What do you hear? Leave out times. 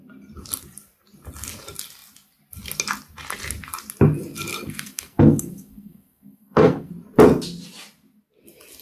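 Hands squishing, kneading and stretching clear slime as eyeshadow powder is worked in: wet, sticky squelches and crackles.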